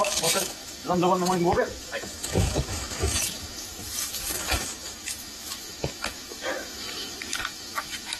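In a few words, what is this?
clicks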